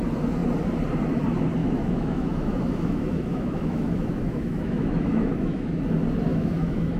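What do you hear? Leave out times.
Seoul Subway Line 2 train running, heard inside the carriage as a steady low rumble of wheels on rail and traction motors.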